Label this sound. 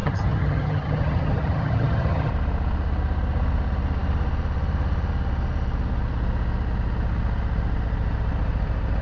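motorcycle engine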